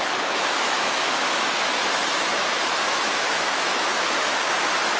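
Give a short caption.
Rhine Falls: a large river waterfall pouring over rocks into churning white water, a loud, steady rush that does not let up.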